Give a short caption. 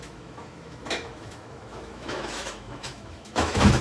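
Irregular knocks, clatters and short rustles of things being handled and moved about on a desk.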